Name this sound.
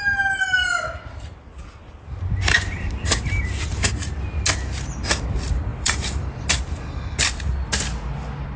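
rooster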